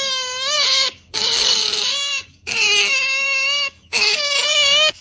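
An otter calling with high, whining cries: four drawn-out calls of about a second each, wavering in pitch, the second rougher and harsher, then a short one at the end.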